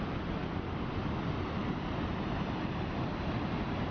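Niagara's Horseshoe Falls pouring: a loud, steady rush of falling water.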